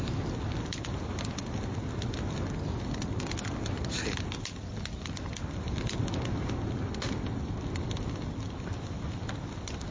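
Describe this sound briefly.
Fire crackling: scattered, irregular sharp pops over a low steady rumble.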